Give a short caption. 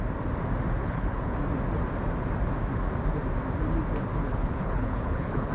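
Steady cabin noise of a Boeing 747-8 at cruise: an even rush of airflow and engine noise heard from inside the cabin, heaviest in the low end.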